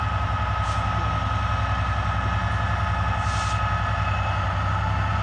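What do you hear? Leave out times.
Class 66 locomotive's two-stroke EMD V12 diesel working hard as it struggles and thrashes away with a 3000-tonne steel train.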